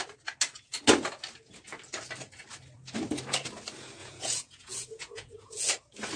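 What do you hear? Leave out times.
Irregular taps, clicks and knocks of hand work fitting PVC electrical conduit and its clamps to a brick wall, with a few longer scraping, rustling stretches of handling.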